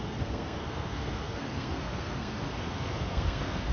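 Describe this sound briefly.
Ocean surf washing over and pouring off rocks, a steady rush of water.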